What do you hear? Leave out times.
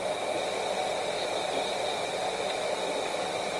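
Steady hiss of room tone with faint, constant high tones and no distinct sounds.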